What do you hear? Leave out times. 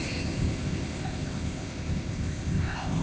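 Street traffic, with a motor vehicle engine running steadily over a background hiss.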